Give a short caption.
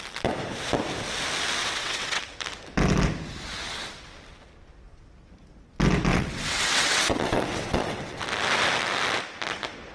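Red Apple Twister FB2590 Firehawk firework firing a rapid run of shots, with many sharp bangs of launches and breaking stars. Long stretches of steady hiss come from the breaking effects.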